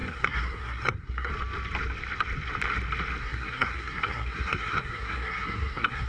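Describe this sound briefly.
K1 sprint kayak paddled hard: paddle blades splash into the water on both sides over a steady rush of wind and water on a bow-mounted microphone.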